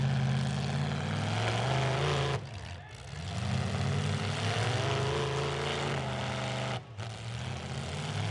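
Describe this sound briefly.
Several demolition derby car engines running loud, their revs rising and falling again and again as the drivers accelerate and back up.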